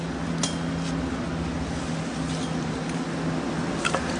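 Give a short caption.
About four sharp metallic clinks and scrapes as workers clear fallen branches and storm debris with brooms and tools, over a steady low mechanical hum that cuts in and out.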